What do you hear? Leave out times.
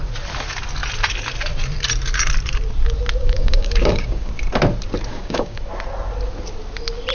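Keys jangling, with a few sharp clicks and knocks, over a low steady rumble.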